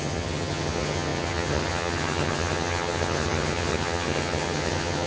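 Waterfall: falling water making a steady, even rush that does not change.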